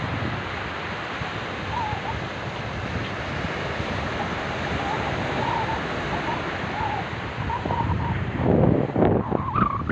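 Sea surf washing on a sandy shore under steady wind blowing across the microphone, with heavier gusts buffeting the microphone near the end.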